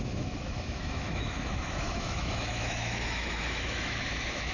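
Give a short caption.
Regional multiple-unit passenger train passing close by on the track.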